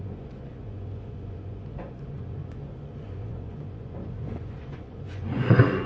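Silicone spatula faintly scraping butter over a slice of bread on a plate, over a steady low hum. About five and a half seconds in, a short, loud scrape as the plate is slid across a wooden cutting board.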